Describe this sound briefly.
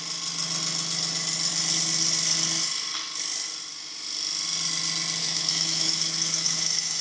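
A cutting tool biting into a spinning maple crotch blank on a wood lathe: a loud scraping hiss of the cut in two long passes with a brief lull between them.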